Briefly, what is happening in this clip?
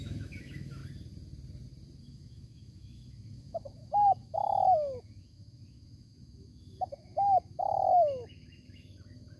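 Spotted dove cooing.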